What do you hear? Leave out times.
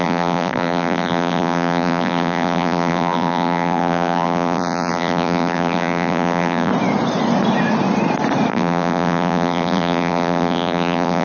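Outdoor ambience: a steady background hum with faint, distant birds chirping throughout.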